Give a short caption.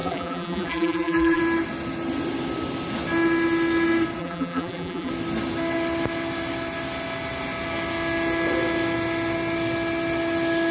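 Five-axis CNC wood router at work: the spindle and axis drives run with a steady whine of several high tones over a hiss.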